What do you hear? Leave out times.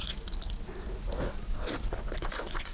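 Close-miked mouth sounds of a person eating black bean sauce noodles: wet slurps and chewing with many small irregular clicks and smacks.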